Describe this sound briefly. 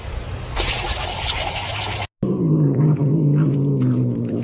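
A lawn sprinkler hissing steadily.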